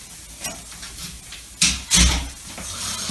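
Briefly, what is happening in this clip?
Interior door being pushed shut.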